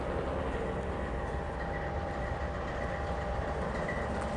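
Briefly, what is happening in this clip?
Union Pacific diesel-electric locomotives rolling slowly past close by: a continuous engine drone and rumble of wheels on rail, with a steady high tone over it throughout.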